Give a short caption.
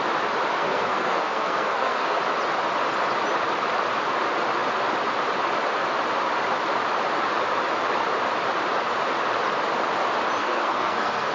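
Small stream running in little cascades over rocks, a steady, even rush of water.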